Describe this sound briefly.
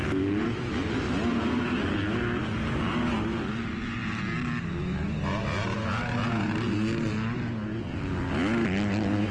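Several motocross bike engines revving together, their pitch climbing and dropping over and over as they overlap.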